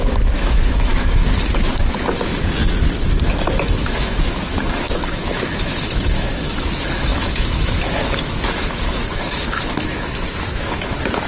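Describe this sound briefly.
Bicycle ridden over a rough dry trail.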